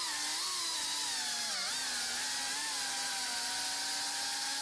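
FPV racing quadcopter's brushless motors and propellers whining as it flies, the pitch wavering with the throttle, dipping briefly a little before two seconds in, then holding steady.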